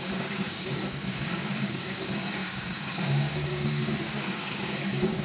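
Water rushing through a STORCH paint-roller washer and spilling into a stainless steel sink as a paint roller is rinsed out in it: a steady rush of water with a low hum beneath.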